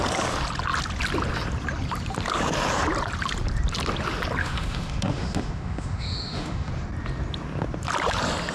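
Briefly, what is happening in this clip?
Kayak paddle strokes dipping and splashing in the water at an uneven pace, beside an inflatable kayak.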